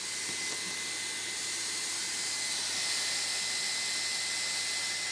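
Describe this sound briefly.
Canister vacuum cleaner running with a steady high whine while socks and a T-shirt are sucked up its hose. Its loudness shifts as the fabric goes in.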